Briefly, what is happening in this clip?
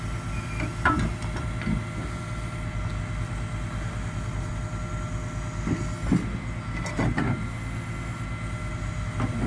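Boom truck's engine running steadily to drive the knuckle-boom crane, with a steady whine over it and a few sharp knocks and clanks as the crane handles a load of wood joists.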